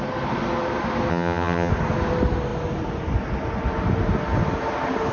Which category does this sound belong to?
Sound effects > Vehicles